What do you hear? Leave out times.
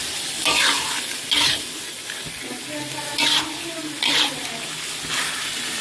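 Spatula stirring sliced jengkol (dogfruit) through spice paste frying in a wok.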